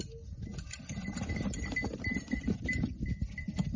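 Goat shearing by hand: sharp metal clicks of shears snipping through long goat hair, over irregular scuffling of goats and handlers. A short high note repeats several times a second through the middle.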